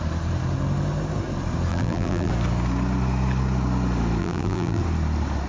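Off-road 4x4 jeep's engine pulling through shallow muddy river water, revving up about one and a half seconds in and easing back down near the end, over a steady rushing noise.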